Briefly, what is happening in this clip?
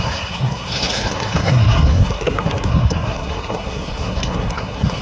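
Strong wind buffeting the microphone in gusts.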